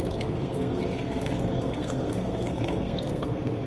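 Water poured in a thin stream from a glass flask into a plastic 2-liter soda bottle, trickling and splashing in many small, irregular drops, over a steady low room hum. The pour is topping the bottle up to a centimeter mark.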